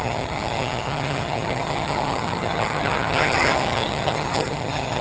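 Electric 1/8-scale RC off-road buggies running on a dirt track, heard as a steady rushing noise that swells briefly about two and a half to three and a half seconds in.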